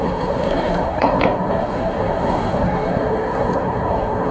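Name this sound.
kitchenware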